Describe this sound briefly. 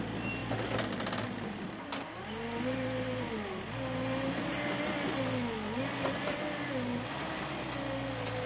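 John Deere 317G compact track loader's diesel engine running under load.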